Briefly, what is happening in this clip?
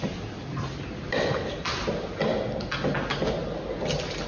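Draughts pieces clacking onto a board and game-clock buttons being pressed in quick blitz play: a string of sharp clicks and knocks at irregular intervals.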